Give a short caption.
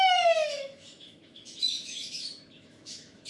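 Alexandrine parakeets giving harsh, screechy squawks several times.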